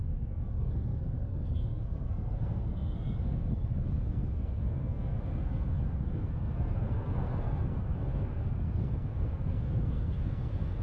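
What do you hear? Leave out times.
Motorcycle engine running steadily while riding, with wind buffeting the microphone as a constant low rumble.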